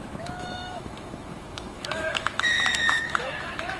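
Referee's whistle blown once, a short steady blast past the middle, stopping play, with faint distant shouting from players before and after it.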